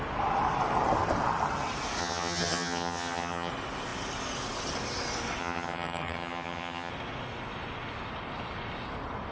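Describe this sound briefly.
Road traffic: a steady low rumble.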